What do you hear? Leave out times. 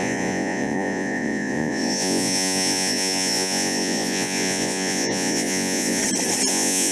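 Loud, steady, noisy soundtrack of a shared art video: a dense wash of harsh noise with a few held high tones, and no voice.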